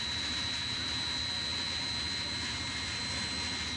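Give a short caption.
Snack-food extrusion line machinery running steadily: a continuous mechanical noise with a high, steady whine on top.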